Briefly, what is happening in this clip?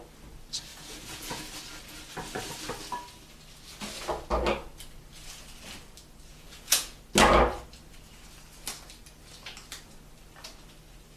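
Cut flower stems and foliage being handled: leaves and stems rustling, with a few sharp clicks, one of them a snip of florist scissors through a stem.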